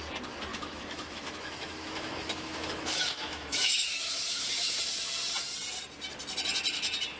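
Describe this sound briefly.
Old sawmill machinery running, with a large circular saw blade whining, its pitch sagging and recovering as it cuts.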